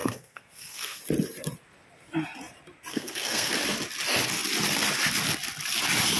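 Packing being handled with a few scattered knocks and rustles, then, about three seconds in, continuous crinkling of the clear plastic wrap around a new printer as it is pulled at.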